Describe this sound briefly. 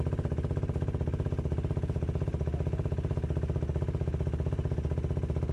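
KTM Duke 390's single-cylinder engine through a MIVV titanium exhaust with its dB killer fitted, idling steadily.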